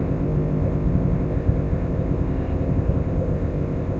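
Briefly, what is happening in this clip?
Steady drone of an Airbus A320neo's engines and rushing air, heard inside the passenger cabin during the climb after takeoff, with a steady hum of a couple of tones running under it.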